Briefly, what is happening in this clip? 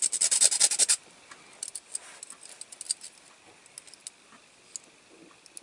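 Small hand file rasping across the peened end of a diecast toy's metal axle, filing off the axle head so the wheel can come off. Bursts of quick, short strokes, with pauses between.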